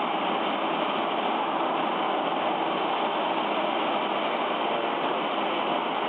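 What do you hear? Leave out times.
Steady engine-like running noise from radio-controlled model military vehicles and landing craft, continuous and even in level.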